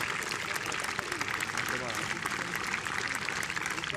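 A crowd clapping steadily, with voices talking underneath.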